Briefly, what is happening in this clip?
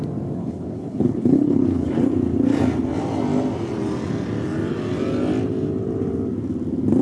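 Several motorcycle engines idling with a steady low rumble, heard through a helmet camera.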